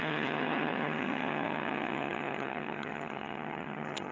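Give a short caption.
Jet engine noise from the four turbofans of the Boeing 747 Shuttle Carrier Aircraft, with a space shuttle riding on its back, passing low overhead.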